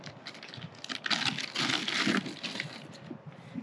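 Handling noise of plastic tomato trellis clips being worked onto string and plant stems: a run of small irregular clicks, with a rustle in the middle.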